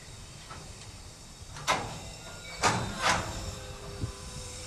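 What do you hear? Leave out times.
Container freight train wagons giving irregular metallic clanks and knocks over a faint steady hiss.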